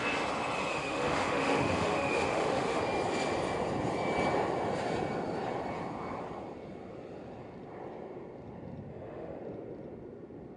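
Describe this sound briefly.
Airbus A319 airliner's jet engines at takeoff power during the takeoff roll and lift-off.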